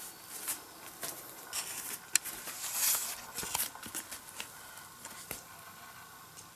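Scattered small clicks and soft rustling, busiest and loudest about three seconds in.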